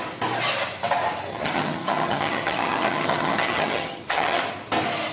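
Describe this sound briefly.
Two flat metal kottu blades chopping rapidly on a steel griddle, a fast clattering run of metal strikes as chicken kottu roti is chopped and mixed.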